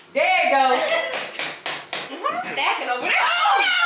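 Several women's excited voices shouting and shrieking over one another, with a few sharp hand claps in the middle.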